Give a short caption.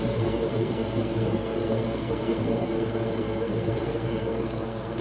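Hot air rework station blowing a steady whir at low airflow while it heats a capacitor to reflow its solder.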